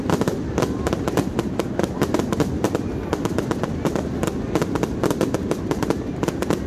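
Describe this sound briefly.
Fireworks display.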